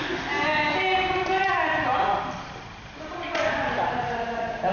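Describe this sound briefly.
People talking in a large sports hall, their voices echoing.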